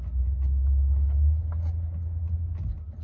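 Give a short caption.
Pry bar scraping and clicking against the inner CV joint as the CV axle is levered out of the transmission.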